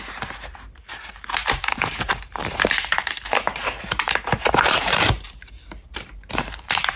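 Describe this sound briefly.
Hands tearing open a kraft-paper soap pack and crinkling its plastic wrap, in several long rasping stretches with short clicks and taps between them.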